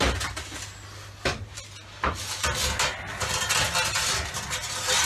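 Metal-bladed baker's peel knocking and scraping on a deck oven and a wire cooling rack as a baked loaf is taken out and set on the rack: a sharp knock near the start, a few more knocks, then a stretch of scraping and rattling.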